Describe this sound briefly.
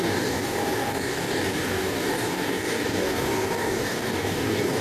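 FH1100 helicopter's Allison 250 turboshaft engine starting and spooling up, heard from inside the cockpit.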